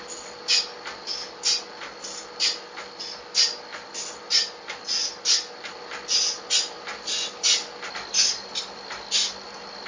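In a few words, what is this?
sawmill machine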